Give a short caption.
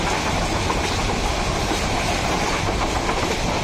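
Moving passenger train heard from inside a carriage at an open window.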